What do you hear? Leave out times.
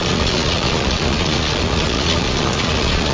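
Steady spring rain falling, a dense, even stream of small drop ticks on hard surfaces.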